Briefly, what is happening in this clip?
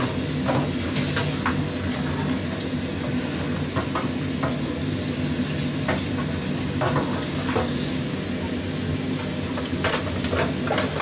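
Chili sauce sizzling in a wok while a wooden spatula stirs it, with scrapes and light knocks against the pan.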